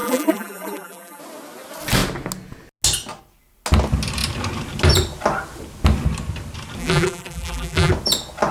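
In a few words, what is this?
thuds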